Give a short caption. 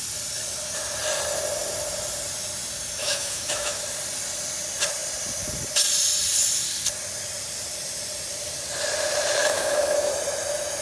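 Vacuum suction through a thin nozzle drawing loosened carbon and cleaning foam out of an engine's intake port. It makes a loud steady hissing rush with a steady whistle-like tone through most of it and several brief louder surges.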